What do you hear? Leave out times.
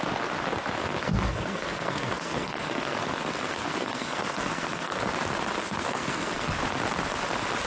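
Steady rain pattering down.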